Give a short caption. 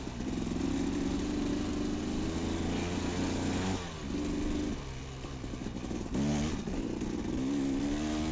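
Dirt bike engine under way, running loud, its pitch dropping and climbing again several times as the throttle is closed and opened.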